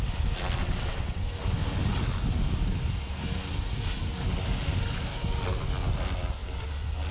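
Blade 330S electric RC helicopter in flight: its brushless motor and rotors give a steady high whine, over a heavy, uneven low rumble.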